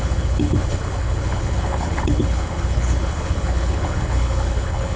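Computer mouse clicking three times, each click a quick press-and-release pair, over near-silent room tone.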